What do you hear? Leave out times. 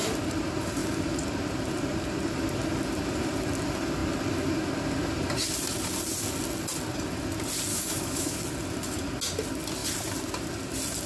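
Rice sizzling as it is stir-fried in a carbon-steel wok, over a steady background noise.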